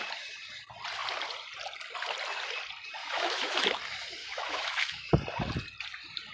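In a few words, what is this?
creek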